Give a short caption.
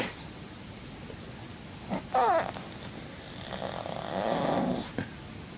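Shih Tzu dog whining.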